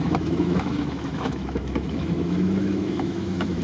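Car engine running at low revs, heard from inside the cabin while driving slowly on a rough dirt road; the engine note shifts about halfway through, and a few short knocks sound.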